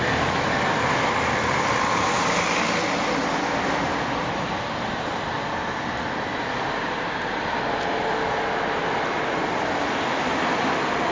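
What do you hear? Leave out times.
Road traffic of diesel buses, a coach and cars passing, engines and tyres running steadily.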